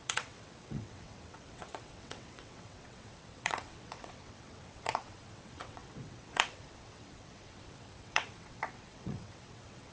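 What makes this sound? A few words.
pop-it toy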